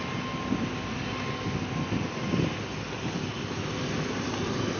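Steady rumble of road traffic, a continuous noisy din with a faint steady hum running through it.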